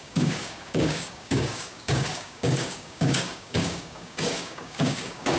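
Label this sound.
paste brush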